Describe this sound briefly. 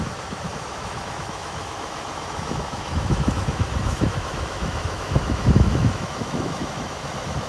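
2004 John Deere 7420 tractor's six-cylinder diesel engine idling steadily, with gusts of wind buffeting the microphone.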